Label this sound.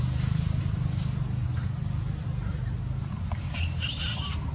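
animal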